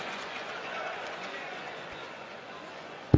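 Low background noise dies away, then a single sharp thud near the end: a steel-tip dart striking a bristle dartboard.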